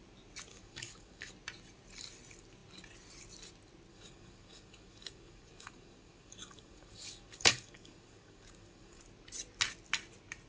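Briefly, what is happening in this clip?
Close-up eating sounds: chewing rice with wet mouth clicks, and fingers scraping grains off a plate. Short clicks come irregularly throughout.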